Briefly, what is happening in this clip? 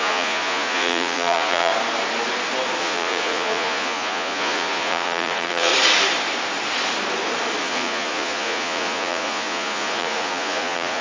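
Indistinct, muffled voices over a steady background hiss.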